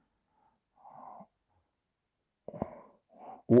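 A pause in a man's speech: a faint breath about a second in, then mouth clicks and a short intake of breath close to a clip-on microphone. His speech resumes near the end.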